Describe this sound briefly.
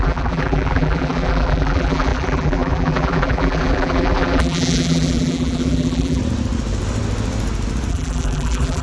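Onboard sound of a 125 cc motorcycle being ridden.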